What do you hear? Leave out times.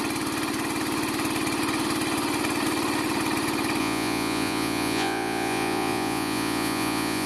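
Small single-cylinder diesel engine hand-cranked and catching after a brief lull.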